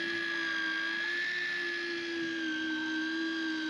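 Electric deep-drop fishing reel motor whining steadily as it winds in line against a hooked fish, its pitch wavering slightly under the load.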